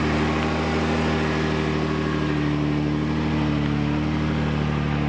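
Jeep Wrangler's engine running at a steady low speed under load as it crawls up a steep dirt climb, its pitch holding almost constant.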